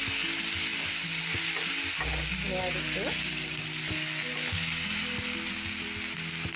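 Capsicum and potato pieces sizzling in hot oil in a kadai while being stirred with a wooden spatula, with scattered clicks and scrapes of the spatula against the pan over a steady sizzle.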